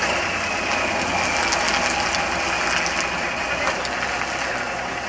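Diesel engine of a classic Pegaso Cabezón truck running steadily, a continuous low rumble with a few light clicks and rattles about midway.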